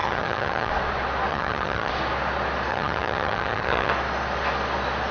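Steady low hum and hiss of room noise, with a faint, brief handling sound about three and a half seconds in.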